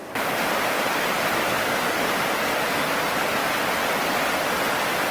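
Rushing water of a mountain stream, a steady even rush that jumps suddenly louder just under half a second in.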